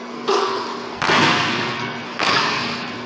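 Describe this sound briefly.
Basketball bouncing on a hardwood gym floor: a string of sharp bounces, each ringing out in the echo of the large empty gym, coming in runs with short pauses between. A faint steady hum runs underneath.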